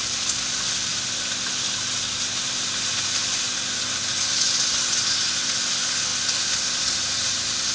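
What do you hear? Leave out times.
Beef and long green onions sizzling steadily in a hot frying pan as they are stir-fried, turned over with tongs.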